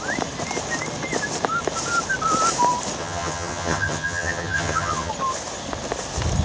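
A person whistling a short tune: two phrases of held notes, each stepping downward in pitch.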